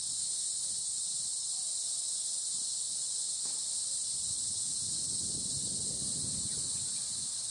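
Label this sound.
insects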